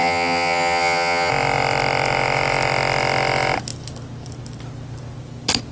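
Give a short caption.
Automatic blood pressure monitor's cuff-inflation pump running with a steady hum as the arm cuff pressurises to about 160 mmHg.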